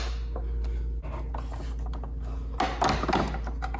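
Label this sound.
cordless driver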